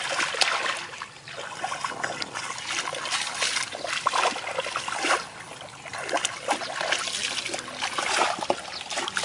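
Irregular splashing and squelching of hands groping through shallow muddy water, feeling in the mud for fish.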